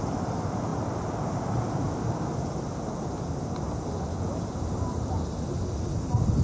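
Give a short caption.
Steady high-pitched outdoor insect chorus over a constant low rushing noise.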